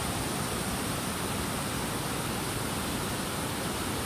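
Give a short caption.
River rapids and a waterfall, a steady rush of whitewater with no breaks.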